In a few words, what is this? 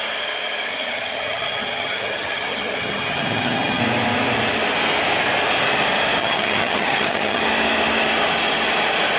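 milling machine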